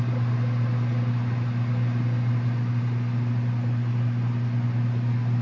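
A steady low hum with a faint hiss, unchanged throughout: the background noise of the narration microphone while nobody speaks.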